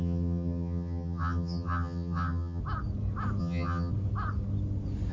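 A crow cawing seven times in a row, about two caws a second, over a steady low hum.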